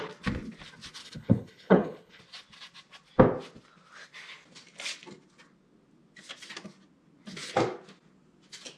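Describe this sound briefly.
Wooden drawer parts being handled and fitted together: scattered knocks and rubbing of pine boards.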